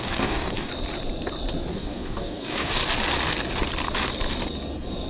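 Crackling and crinkling noise from green beans being seasoned and cooked in a camp pan, with a short louder hiss about three seconds in.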